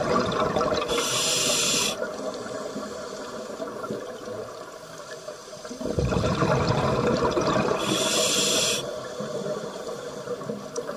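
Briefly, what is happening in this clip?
Scuba regulator breathing underwater.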